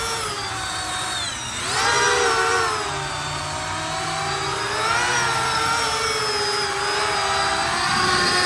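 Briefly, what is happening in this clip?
The four 70 mm electric ducted fans of a 3D-printed quad drone in flight: several overlapping high whines that rise and fall in pitch as the thrust changes.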